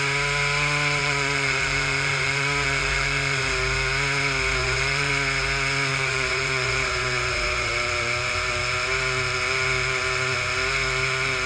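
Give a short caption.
Two big Stihl two-stroke chainsaws, an 880 and an 084, powering either end of one 87-inch bar on a dual-ended chainsaw mill. They run steadily at high revs under load as the chain rips lengthwise through a beech log.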